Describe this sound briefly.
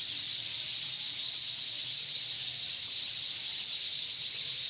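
A large flock of sparrows chirping all at once at their evening roost.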